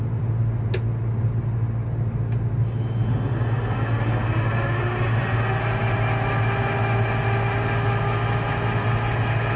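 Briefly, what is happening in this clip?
Mini metal lathe's electric motor running with a steady whine.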